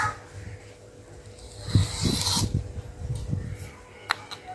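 Wooden comb drawn through long, oiled hair: a short brushing stroke right at the start and a louder, longer one about one and a half seconds in, with a few light clicks near the end.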